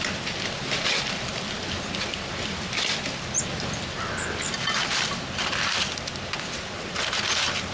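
Birds at a plate of peanuts: irregular light taps and clicks as they land and handle the nuts, with a couple of brief high chirps about three and a half seconds in.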